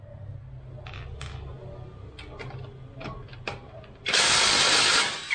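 A few light clicks as a lug nut is handled at the socket, then a Nanwei cordless impact wrench runs on a car's lug nut for about a second with its rapid hammering, the loudest sound, and stops abruptly.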